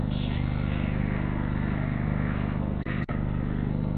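Steady low electrical hum and hiss, with faint high chirps over it near the start and again about three seconds in. The sound cuts out twice, very briefly, about three seconds in.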